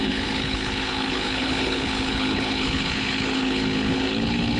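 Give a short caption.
Honda GX35 35cc air-cooled four-stroke engine on a kayak outboard drive, running hard under throttle and heard from right beside the engine.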